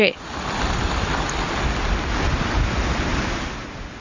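Steady rushing outdoor wind, with a deep rumble of wind buffeting the microphone, fading near the end.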